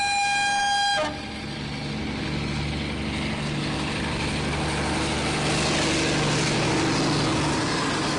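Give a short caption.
Class 52 'Western' diesel-hydraulic locomotive D1015, its twin Maybach engines working hard, growing steadily louder as it approaches.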